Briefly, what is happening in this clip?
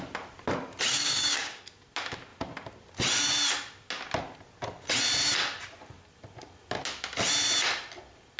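Cordless drill-driver with a Torx bit backing screws out of a CPAP machine's case.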